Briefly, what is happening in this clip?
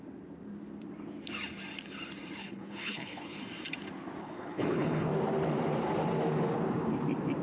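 Light handling noise with a single click.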